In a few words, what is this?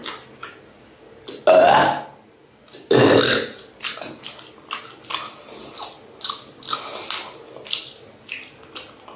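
burp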